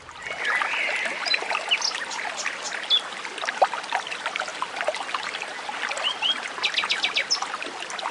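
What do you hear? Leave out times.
Water running steadily from a brass fountain tap, with birds chirping on and off.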